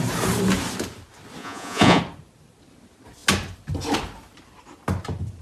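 Knocks and thumps: one loud, sharp knock about two seconds in, then several lighter knocks and scuffs over the last few seconds, with quiet gaps between.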